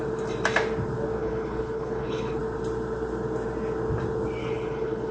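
A kitchen knife slicing an onion held in the hand: a sharp cut about half a second in, then a few soft cuts, over a steady low hum.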